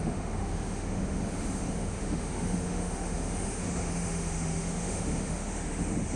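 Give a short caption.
Heavy-equipment diesel engine running with a steady drone.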